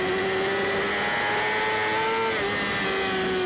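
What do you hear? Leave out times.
BMW S1000RR's inline-four engine revving hard on track.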